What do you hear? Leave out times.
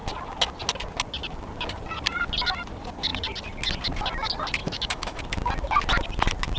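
Ratcheting torque wrench clicking in short runs with metal tool handling as the rocker-cover bolts are tightened. No torque-limit click-over is heard: the wrench was not set correctly and the bolts are being overtightened.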